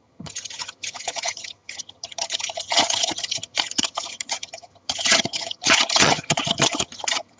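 Trading-card pack wrapper crinkling and tearing as it is ripped open by hand, in quick, irregular bursts of rustling. There is one sharp click just at the start.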